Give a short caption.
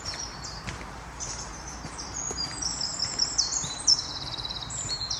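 Footsteps on a sandy forest path.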